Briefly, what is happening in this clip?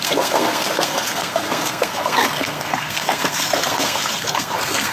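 Shallow creek running over stones, with a dog splashing as it wades through the water.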